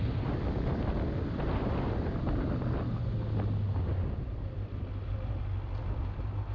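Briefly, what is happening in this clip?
Wind rushing over the microphone of a moving motorcycle, with the motorcycle's engine running steadily underneath as a low hum.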